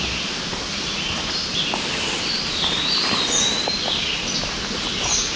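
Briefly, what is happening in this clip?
A songbird singing short, high, warbling phrases again and again over a steady woodland background hiss, with a few faint footsteps on the forest floor.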